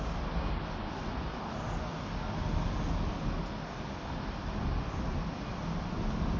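Steady outdoor street noise: distant road traffic under a low, uneven rumble of wind on the microphone.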